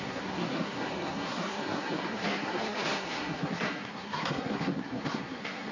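Steady machinery noise in a fish processing plant, with a run of sharp knocks and clatters from about two seconds in.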